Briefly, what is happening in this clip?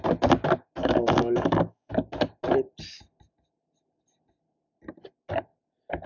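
Computer keyboard typing.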